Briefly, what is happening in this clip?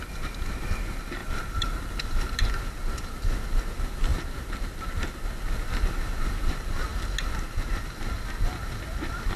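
Xiaomi Mijia M365 electric scooter being ridden along a tarmac road: a steady low rumble with a thin steady whine over it, and a few sharp rattling clicks over bumps.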